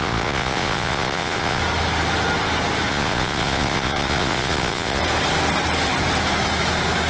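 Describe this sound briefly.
Class 150 Sprinter diesel multiple unit passing at low speed.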